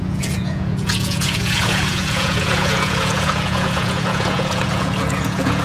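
Fresh date palm juice poured from a pitcher through a plastic strainer into a large aluminium pot, splashing and trickling steadily. The pour grows fuller about half a second in.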